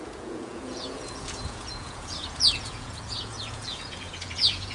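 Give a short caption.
Small garden birds chirping.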